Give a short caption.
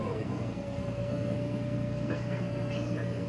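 MAN NL283 city bus pulling away, heard from inside, its ZF automatic gearbox whining over the engine drone.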